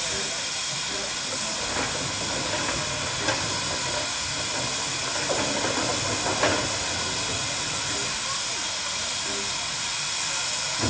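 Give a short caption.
Steam hissing steadily from a standing USATC S160 2-8-0 steam locomotive, with a few faint knocks in the background.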